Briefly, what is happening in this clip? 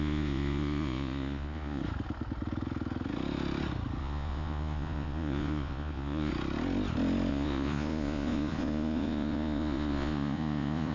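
Motocross dirt bike engine revving up and falling back again and again as it is ridden around a track, heard close up with clattering from the bike.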